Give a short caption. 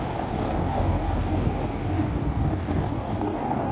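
City street noise.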